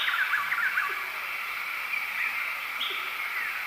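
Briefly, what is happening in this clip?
Chorus of small frogs calling: overlapping trains of quick falling chirps.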